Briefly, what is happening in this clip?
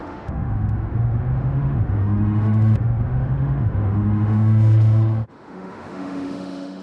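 Porsche 911 Carrera T's twin-turbo 3.0-litre flat-six exhaust under hard acceleration, the engine note shifting in steps.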